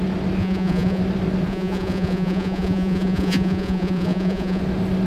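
A motor runs steadily with a constant low hum, unchanged throughout, with a brief sharp click about three and a half seconds in.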